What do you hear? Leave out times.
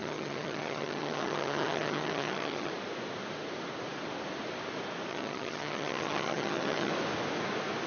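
Ocean surf breaking on a beach.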